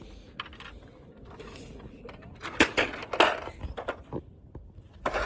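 Plastic toy fire-truck playset being kicked and stomped on, a run of sharp plastic knocks that is loudest about three seconds in.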